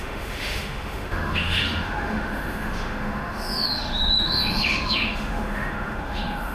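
A bird chirping a quick run of short, falling high notes about three and a half to four and a half seconds in, over a steady low background hum.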